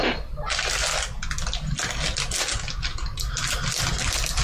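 Rapid, irregular light clicking and crinkling from a small plastic bag of tiny 1/87-scale model truck tires being handled, the little tires clicking against each other inside it.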